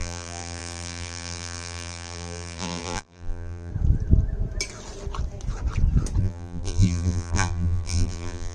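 Yogurt-marinated chicken pieces sizzling steadily in hot oil and spiced masala in a pan. About three seconds in, the sound breaks off suddenly, then a spatula scrapes and knocks against the pan as the meat is stirred and fried in the masala, over a softer sizzle.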